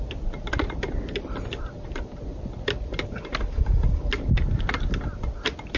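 Light, irregular clicks and clacks from the plates of a Bowflex adjustable dumbbell shifting as it is turned through wrist exercises, over a low rumble.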